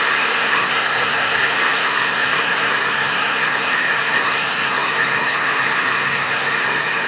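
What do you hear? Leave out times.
Corded Wagner heat gun running steadily, its fan blowing a constant rush of hot air over a faint motor hum, as it warms a vinyl floor plank for bending.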